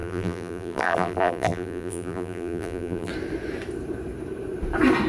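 Metal ladle knocking and scraping against a frying pan while stirring a simmering curry, a few short clatters about half a second in and again near the end, over a steady low hum.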